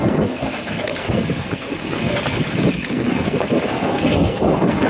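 Wind buffeting the microphone of a mountain biker's camera during a fast singletrack descent, over the continuous rumble and rattle of the bike rolling on leaf-covered dirt.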